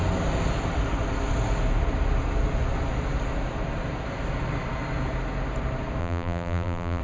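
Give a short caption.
Road traffic.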